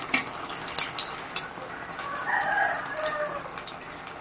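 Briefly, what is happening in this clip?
Egg bajji (batter-coated boiled eggs) deep-frying in hot oil in a pan, with irregular crackling and popping.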